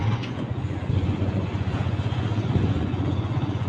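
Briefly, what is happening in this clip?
Motorcycle engine running steadily as the bike is ridden, heard from on the bike itself.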